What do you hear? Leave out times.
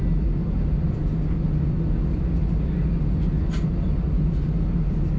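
Steady engine hum and low rumble of an Airbus A319 taxiing, heard inside the passenger cabin.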